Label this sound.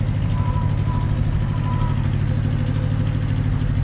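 tractor engine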